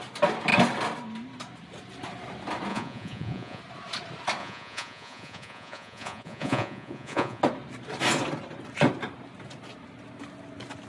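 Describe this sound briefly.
Sheet-metal panels of an older GE dryer cabinet being handled and fitted back together during reassembly: irregular clanks, knocks and rattles, in clusters.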